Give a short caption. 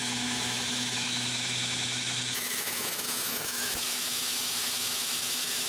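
Belt grinder running while a steel knife blade is ground against its abrasive belt. Several clips are cut together, so the motor hum and grinding noise change abruptly a few times.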